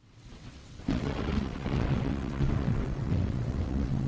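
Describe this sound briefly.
Thunderstorm: rain falling.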